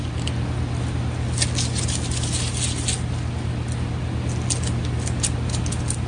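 Disposable rubber gloves crinkling and crackling as a gloved hand flexes and rubs its fingers, in scattered short crackles from about a second in, over a steady low hum.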